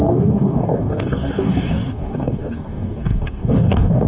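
Scuba diver breathing through a regulator underwater: rumbling, gurgling bursts of exhaled bubbles, with a short hiss between about one and two seconds in, and another bubble burst near the end.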